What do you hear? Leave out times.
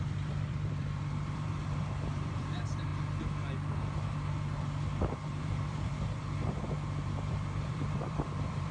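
Tuk-tuk's small engine running at a steady pace while riding in the passenger cab, a low even hum with road noise.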